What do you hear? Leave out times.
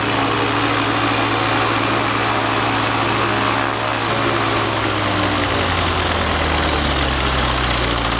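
Rotax 912 ULS four-cylinder aircraft engine with propeller running steadily on a test stand during its break-in run, with brand-new cylinders, pistons and rings. The revs are held up for the rings to seat.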